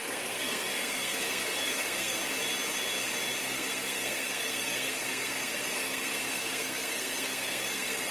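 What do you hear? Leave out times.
Countertop blender running steadily, blending a pitcher of lime mixture.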